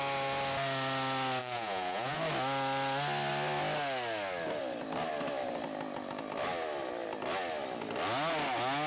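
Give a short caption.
Vintage Husqvarna 1100 two-stroke chainsaw with a bow bar cutting oak logs, its engine pitch sagging under load in each cut and climbing again between cuts.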